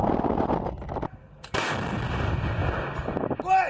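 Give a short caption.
2S7 Malka 203 mm self-propelled guns firing.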